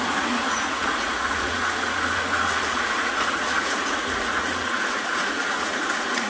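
McLane reel mower run by a 2000 W brushless DC motor, its reel blades spinning with a steady whir over a low hum. The sound fades near the end.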